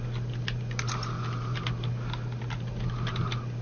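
Computer keyboard being typed on: a run of short, light key clicks at an irregular pace, over a steady low hum.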